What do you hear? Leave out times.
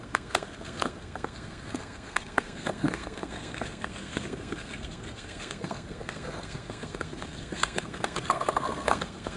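A sheet of paper being folded and creased by hand: irregular crisp crackles and rustles.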